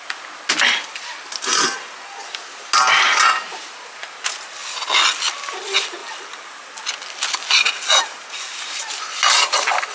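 Metal spatula scraping and stirring in an iron kadai as an egg fritter is turned and lifted, with irregular scrapes about once a second over a faint sizzle of frying oil. The loudest scrapes come near the end.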